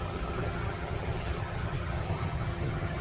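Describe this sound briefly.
Corded electric dog-grooming clippers buzzing with a steady low hum as they shear through a dog's coat.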